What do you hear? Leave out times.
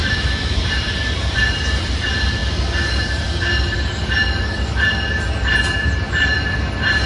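Amtrak ACS-64 electric locomotive pulling a train slowly into the station.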